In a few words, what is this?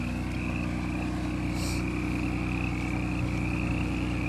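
SUV engine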